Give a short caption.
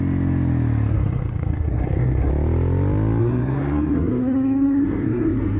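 Single-cylinder four-stroke supermoto motorcycle engine heard from onboard.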